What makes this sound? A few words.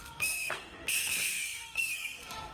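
impacts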